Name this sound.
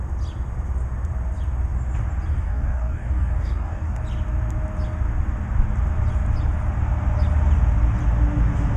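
songbird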